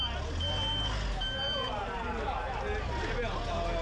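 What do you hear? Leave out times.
A vehicle's reversing alarm beeping.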